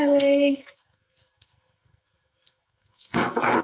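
A woman's voice holding a short, steady hum-like sound for under a second, then, about three seconds in, a burst of paper and handling noise as stiff phonics flashcards are moved and lowered.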